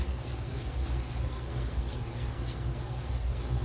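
Repeated soft swishes of an ink-blending tool rubbed over cardstock, working blue ink into the paper, over a low steady hum.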